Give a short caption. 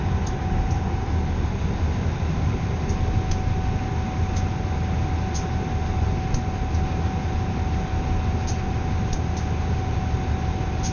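Steady machine drone of a diesel locomotive being refuelled through a hose: a low rumble under a steady whine.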